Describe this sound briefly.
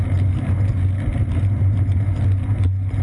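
Steady loud low rumble of riding a bicycle on wet pavement, picked up by a seat-post-mounted action camera in its housing: road vibration, tyre noise and wind buffeting blend into one unbroken drone with no clear changes.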